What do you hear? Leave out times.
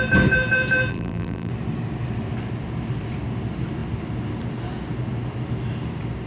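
MTR A-Train door-closing warning.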